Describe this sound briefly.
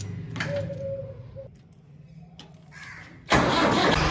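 Tractor engines running with clicks and clatter after a brief dead silence.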